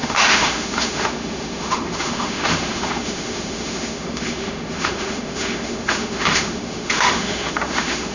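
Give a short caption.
Pulled pork being tossed by hand and with a fork in a stainless steel pan: faint soft squishing of the wet meat, with a few sharp clinks of the fork against the pan.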